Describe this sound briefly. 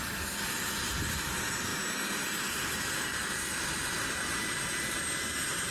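Radio-controlled helicopter flying, its motor and rotor whine held steady and climbing slowly in pitch.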